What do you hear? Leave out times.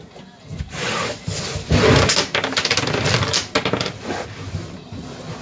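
Irregular clattering knocks and rubbing from handling and cleaning work.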